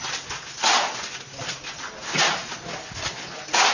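Steel shovel blade scraping across a concrete floor as it scoops mortar, three sharp scrapes about a second and a half apart.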